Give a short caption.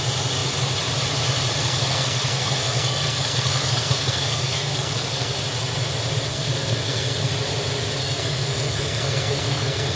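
1969 Pontiac Firebird's engine idling steadily, with an even run of firing pulses.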